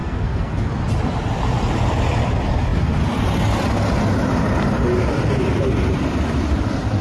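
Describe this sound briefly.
Road traffic.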